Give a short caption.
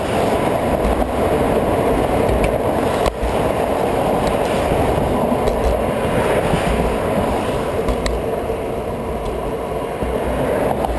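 Steady rolling rumble and rattle picked up by a bicycle handlebar-mounted camera riding over a concrete sidewalk, with road traffic alongside.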